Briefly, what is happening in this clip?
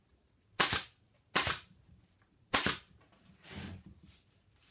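Pneumatic upholstery staple gun firing staples through bonded polyester padding into the wooden chair frame.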